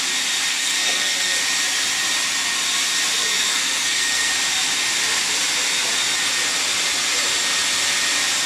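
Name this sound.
hiss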